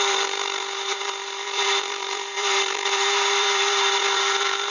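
A small metal lathe running with a steady motor whine while its cutting tool turns down the thread of a bolt to 6 mm. The cutting hiss swells and eases several times as the tool takes its passes.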